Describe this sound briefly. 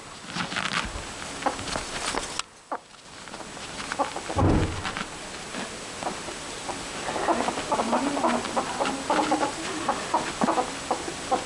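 Domestic ferret dooking while it is tickled.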